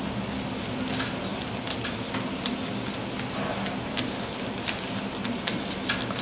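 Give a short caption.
Grey plastic adapter being screwed by hand onto a threaded fitting: scattered light clicks and rubbing of plastic on threads, over a steady low hum.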